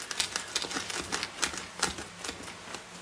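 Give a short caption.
Pizza cutter wheel pressed and rolled through a crisp baked pizza crust on a wooden board.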